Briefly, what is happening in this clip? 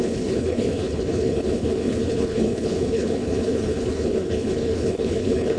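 Steady, unchanging rumble of cockpit noise inside a U-2 in high-altitude flight: the jet's engine and airflow heard through the canopy.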